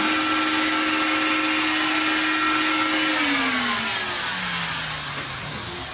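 Cast saw with its attached dust-extraction vacuum running with a steady whir, then switched off about three seconds in, the motor whine falling in pitch and fading as it spins down.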